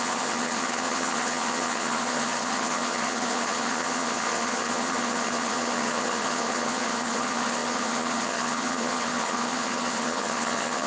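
Countertop blender motor running at a steady high speed, with a constant hum, whirling a liquid soap batter of oil, lye solution and powdered milk, then switched off at the very end. The soap batter is being blended until it thickens.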